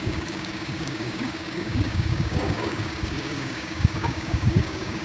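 Small air compressor feeding an airbrush, its motor running with a steady hum; a few dull low bumps sound over it about two, four and five seconds in.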